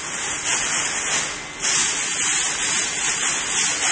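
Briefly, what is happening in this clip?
Plastic bags rustling and crinkling in irregular bursts as hands rummage through them.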